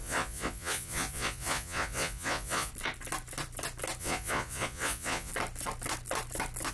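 A deck of tarot cards being shuffled by hand: a steady run of crisp card slaps at about five a second.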